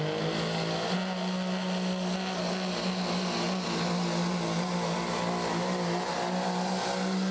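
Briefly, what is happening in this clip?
Diesel pickup truck's engine held at high revs under full load while pulling a weight-transfer sled: a loud, steady drone.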